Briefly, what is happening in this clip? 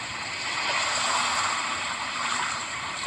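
Ocean waves.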